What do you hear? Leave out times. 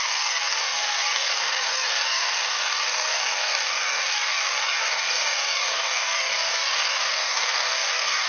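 Turbocharged diesel engine of an International farm tractor running hard under full load while pulling a weight-transfer sled.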